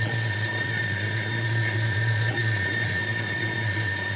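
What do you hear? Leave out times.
Monoprice Select Mini 3D printer printing: its stepper motors whine in steady tones as the print head and bed move.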